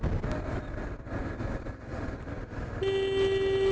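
Steady road and wind rumble of a motorcycle ride in traffic. About three seconds in, a vehicle horn sounds one steady note for about a second.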